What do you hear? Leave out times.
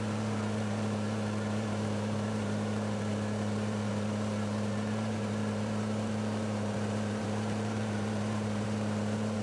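Dodge Ram monster mud truck's engine held hard at a constant pitch as the truck churns in a mud bog, a loud steady drone with a faint wavering whine above it.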